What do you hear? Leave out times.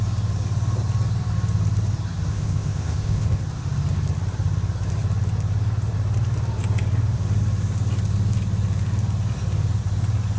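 Off-road vehicle's engine running steadily with a low drone as it drives over grassy, rutted ground.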